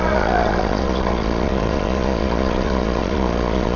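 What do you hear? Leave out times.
La Cimbali Junior espresso machine's pump running with a steady hum as hot water pours from the group head into a cup to warm it.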